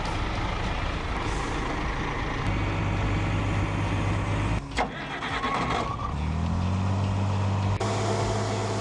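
A grain truck's engine started with the key and running. About four and a half seconds in it gives way to a John Deere 4010 tractor's engine, which comes up in speed and settles into a steady run.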